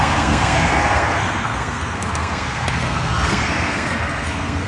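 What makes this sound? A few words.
street ambience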